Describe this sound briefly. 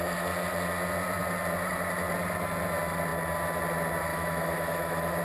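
Blade 350QX quadcopter's four electric motors and propellers buzzing steadily in flight, recorded from the camera it carries.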